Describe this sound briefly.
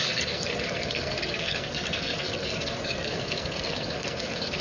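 Samosas deep-frying in hot oil in a steel wok: a steady sizzle with scattered crackles and pops.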